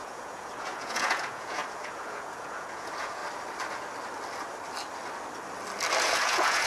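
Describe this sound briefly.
Prawn cocktail crisps being crunched and chewed close to the mouth.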